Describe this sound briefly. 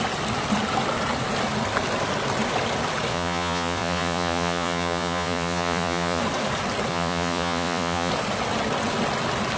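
Shallow river water rushing steadily over rocks around the wader's feet.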